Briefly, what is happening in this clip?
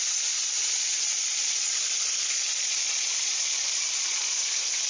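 Marinated pork fillet steaks sizzling in hot fat in a frying pan: a steady, even frying hiss.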